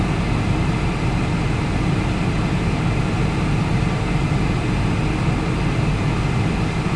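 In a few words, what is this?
car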